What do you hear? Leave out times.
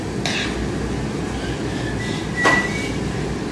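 Soft whistling.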